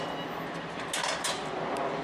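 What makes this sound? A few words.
ambient noise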